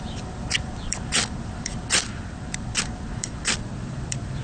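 Ferrocerium rod (a firesteel.com Armageddon fire steel) scraped repeatedly with a striker: a series of about a dozen short, sharp scrapes, unevenly spaced and some louder than others, throwing sparks to light a jute twine fluff tinder bundle.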